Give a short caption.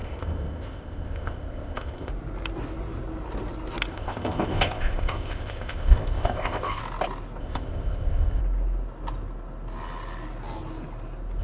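Road and engine noise inside a moving car's cabin, in several short stretches that change abruptly.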